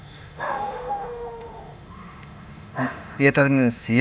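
A faint animal call in the background, one drawn-out cry with a wavering, slightly falling pitch that lasts about a second and a half from about half a second in; a man's voice starts near the end.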